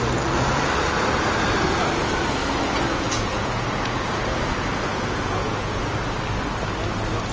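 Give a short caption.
Busy city street traffic: a steady wash of car and engine noise from vehicles passing through an intersection.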